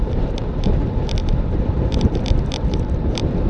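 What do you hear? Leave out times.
Wind rushing over the microphone and tyre noise of a road bike descending at speed on asphalt, with irregular sharp clicks and rattles scattered throughout.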